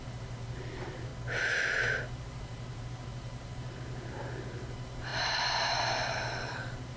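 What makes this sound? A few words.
breathing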